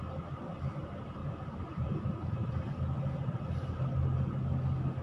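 A steady low background rumble, slightly stronger through the middle.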